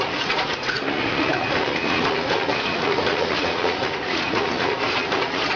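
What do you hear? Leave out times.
Full-automatic business card cutter running at high speed, feeding card sheets through its slitting and cutting blades with a steady, dense clatter of rapid clicks.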